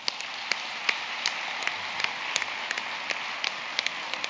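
Audience applauding: a dense, steady patter of many hands clapping, with single louder claps from close by standing out about two or three times a second.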